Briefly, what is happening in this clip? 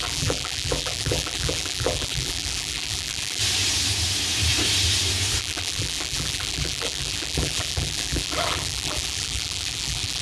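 Chef's knife tapping against a plastic cutting board as lemon peel is cut into thin strips.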